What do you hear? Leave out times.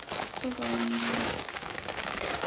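Plastic packaging crinkling and rustling as a baby clothing set is pulled out and handled.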